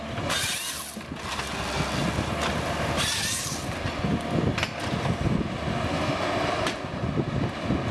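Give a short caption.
Forestry harvester at work: its diesel engine and hydraulics run under load.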